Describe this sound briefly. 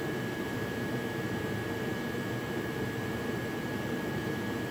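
Steady whooshing machine drone with a constant high-pitched whine, like a fan or blower running.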